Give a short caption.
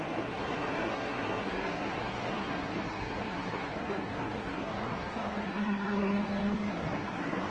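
Pratt & Whitney PW4168A turbofan engines of an Airbus A330-200 running on the runway as a steady roar.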